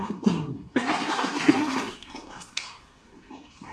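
A wooden carving dunked and swished in a metal bucket of dark liquid: liquid sloshing and splashing with a sudden start, loudest in the first two seconds, then dying away.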